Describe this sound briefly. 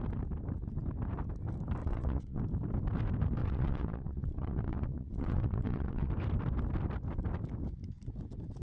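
Strong wind buffeting the microphone: a loud, steady rumble with a few brief lulls.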